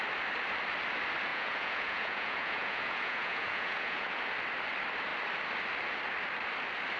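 A large audience applauding, a steady dense clatter of many hands.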